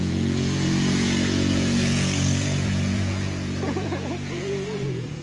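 A small engine running steadily, growing fainter toward the end.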